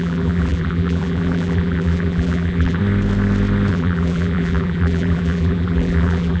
Electric Sci-Fi Generator
On-running-off sound of en electrical sphere or generator.
There is no limit to imagination!
electric, fi, field, generator, humm, magic, off, sci, science-fiction, sci-fi, scifi, sphere